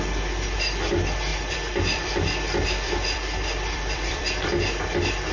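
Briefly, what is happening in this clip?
A spoon stirring and scraping thick, cooked custard cream in a glass saucepan.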